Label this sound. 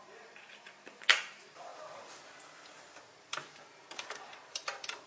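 baking tray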